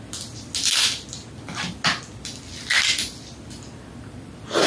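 Cooked blue crab shell being cracked and pulled apart by hand: short crackling snaps, three louder ones about a second in, near three seconds and near the end, with faint ticks between.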